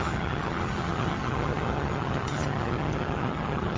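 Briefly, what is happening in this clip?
Steady road traffic noise, with a few light clicks of a steel ladle knocking against a steel curry pot.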